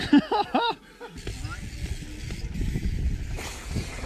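A burst of laughter in the first second, then a steady low rushing rumble of wind on the microphone and trail noise from a mountain bike being ridden.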